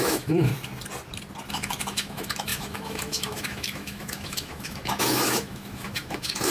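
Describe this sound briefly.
A person eating crunchy food: bites and chewing close to the microphone, in scattered short bursts with a few louder ones.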